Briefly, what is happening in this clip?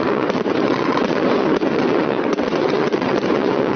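Fireworks display: a continuous, dense crackle crowded with rapid sharp bangs from bursting aerial shells, with no let-up.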